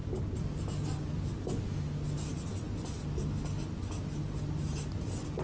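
Marker pen writing on a whiteboard: many short strokes as letters are written one after another.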